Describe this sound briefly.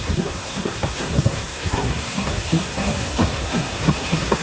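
Narrow-gauge steam locomotive passing close by at low speed.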